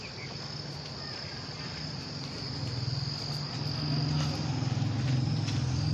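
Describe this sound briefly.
Insects singing outdoors in a steady, high-pitched drone.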